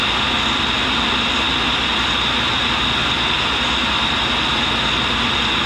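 1942 Cincinnati tool and cutter grinder running, its wheel taking a light finishing grind on the flute of a carbide drill bit: a steady high-pitched hiss and whine with no break.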